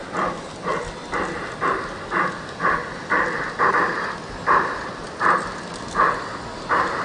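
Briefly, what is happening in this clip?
Garden-scale model train running.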